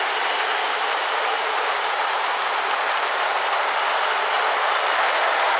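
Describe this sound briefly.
Gauge 1 live steam tank locomotive running with a rake of coaches on garden railway track, a steady rolling, rushing noise of the train on the rails.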